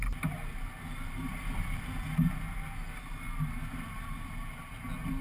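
Low steady rumble aboard a twin-outboard fishing boat, mixed with wind on the microphone, with a single sharp knock about two seconds in.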